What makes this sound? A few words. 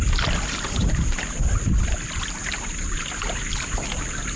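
canoe paddle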